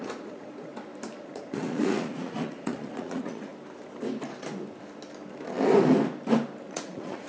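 A Louis Vuitton Keepall 55 monogram-canvas duffel bag being handled: the stiff canvas rubbing and rustling in uneven bursts with a few sharp clicks, loudest about five and a half seconds in.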